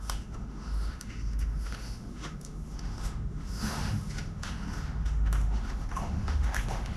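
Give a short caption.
Biting and chewing of a crispy Pizza Hut Melt (folded thin-crust pizza with chicken).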